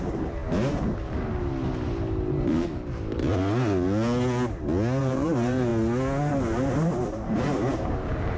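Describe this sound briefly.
1988 Suzuki RM250's two-stroke single-cylinder engine revving up and down over and over as the bike is ridden hard, heard from on board the bike.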